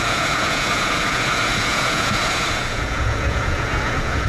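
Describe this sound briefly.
Diemme destemmer-crusher running steadily, a continuous mechanical hum with a high whine, as it crushes grapes and strips them from their stems.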